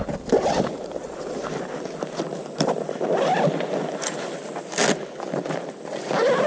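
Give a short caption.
Nylon tent fabric rustling and crinkling while a tent pole is handled over it, with a few sharp clicks and knocks from the pole.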